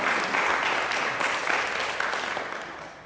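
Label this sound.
audience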